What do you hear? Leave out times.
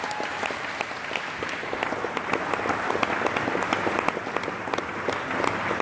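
Audience applauding, many hands clapping.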